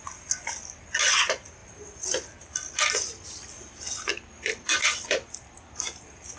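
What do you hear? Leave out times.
Metal spatula scraping and clinking against a wok as a vegetable stir-fry is tossed with the spatula and chopsticks. The scrapes come in short, uneven strokes.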